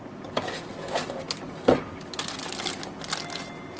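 Plastic packaging crinkling and rustling as parts are handled out of a cardboard box, with scattered light clicks and a sharper knock about one and a half seconds in.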